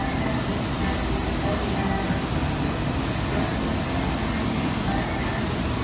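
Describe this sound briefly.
Steady industrial machine noise: a continuous hum and hiss that holds at an even level with no breaks.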